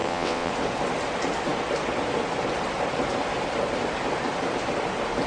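Steady rain falling, with a few separate drops tapping through the even hiss.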